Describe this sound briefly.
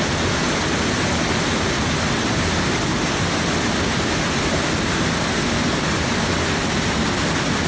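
A forest waterfall and the shallow, rocky stream below it, running as a steady, even rush of water without a break.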